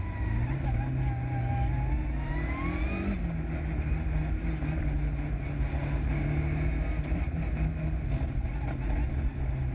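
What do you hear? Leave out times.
Lancia Delta Integrale Group A rally car's turbocharged 2.0-litre four-cylinder engine at full stage pace, its pitch rising and falling through repeated gear changes, lifts and re-accelerations.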